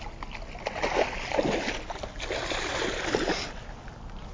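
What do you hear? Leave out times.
A pike thrashing in a landing net at the water's surface, splashing and sloshing in irregular bursts.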